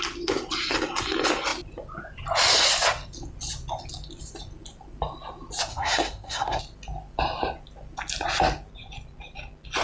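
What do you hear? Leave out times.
Close, wet chewing and crunching of a mouthful of leafy greens.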